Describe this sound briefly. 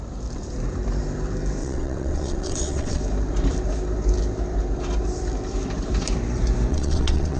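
Toyota Land Cruiser Prado driving on a rough dirt forest track, heard from inside the cabin: a steady low rumble of engine and tyres, with scattered knocks and rattles as it goes over the bumps.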